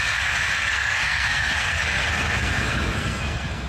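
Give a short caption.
Passenger train passing by on the main line.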